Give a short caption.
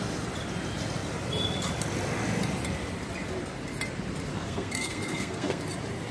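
Steady roadside traffic noise, with a few sharp clinks of a steel ladle against steel pots and a serving plate.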